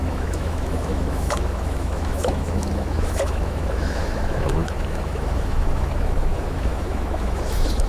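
Low rumble of wind on the microphone over the faint flow of river water, with a few sharp clicks in the first half.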